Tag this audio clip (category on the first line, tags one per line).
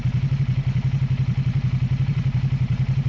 Sound effects > Other mechanisms, engines, machines
Motorcycle
Supersport